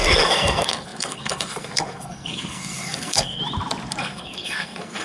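Spinning reel being cranked, its gears whirring, for about the first second, then a few sharp clicks from handling the reel and rod, the loudest a little over three seconds in.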